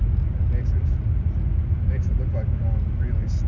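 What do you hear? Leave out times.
Car interior road noise while driving on a snow-covered road.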